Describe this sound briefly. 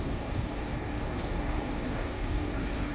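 Steady low rumble of a truck engine running, with a faint steady high whine over it and a few faint ticks.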